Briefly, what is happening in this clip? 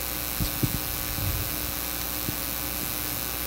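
Steady electrical mains hum.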